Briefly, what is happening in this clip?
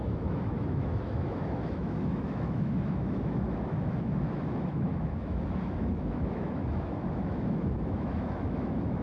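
Steady roar of an uncontrolled oil-field well blowing out, mixed with the rush of high-pressure water jets sprayed onto it to cool the wellhead.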